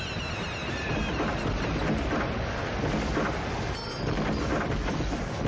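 A loud, continuous rumbling noise, heaviest at the low end, with a brief dip just past three and a half seconds in.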